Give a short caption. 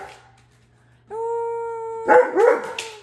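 Alaskan Malamute 'talking'.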